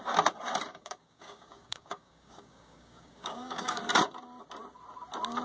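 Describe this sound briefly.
Orion four-head VHS video recorder taking in a cassette: a run of clicks and knocks as the tape goes into the slot.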